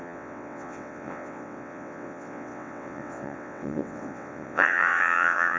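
Steady low outdoor background noise, then, shortly before the end, a sudden loud high-pitched burst of a person's laughter.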